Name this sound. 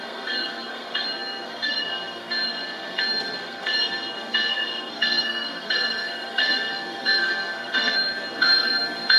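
train bell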